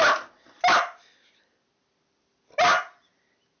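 A dog barks three times, loud and sharp: two barks in quick succession, then a third about two seconds later. The barks answer the word "squirrel" and are an excited, alert reaction to it.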